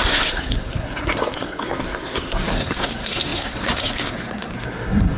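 Handling noise of a muskellunge in a landing net: rustling and a cluster of sharp clicks and clinks around the middle, with a dull thump near the end.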